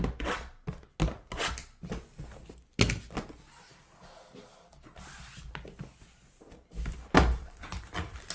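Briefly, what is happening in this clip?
Sealed Topps Tier One hobby boxes being shuffled and restacked by hand on a table.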